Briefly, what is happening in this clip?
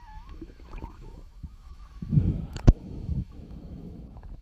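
Water gurgling and sloshing around a diver at and just under the sea surface, in uneven surges, with a few sharp knocks of dive gear.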